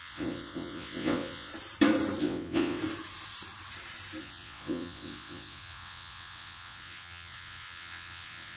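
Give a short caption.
Steady hiss of pressurised water spraying from a small knife cut in a plastic water pipe; the leak is still open while a hand pressure pump forces leak-sealing solution through the line.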